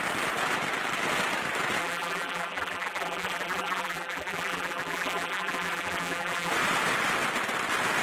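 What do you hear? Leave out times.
Firecrackers going off on the street pavement in a long, unbroken run.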